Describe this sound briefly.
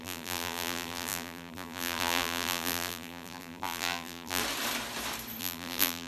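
Metal hand tools and small fittings clinking and rattling as they are handled, with many irregular clicks and knocks. A steady low hum runs underneath.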